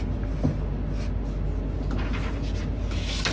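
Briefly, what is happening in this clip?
A 1941 Corona Comet De Luxe portable typewriter being handled: a brief rubbing scrape as the machine is turned on the table.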